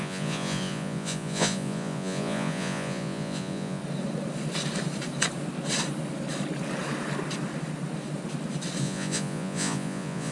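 A pointed shovel digging into damp sand: several short, sharp crunching stabs and scrapes at irregular moments as the blade is driven in and sand is lifted and dumped, over a steady rushing background noise.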